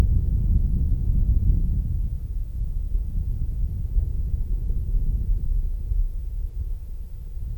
World Listening Day - Wind howling in chimney flue.